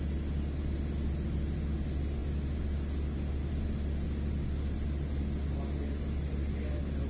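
Steady low rumble of an airport apron bus heard from inside its cabin as it drives, with a faint steady high-pitched whine above it.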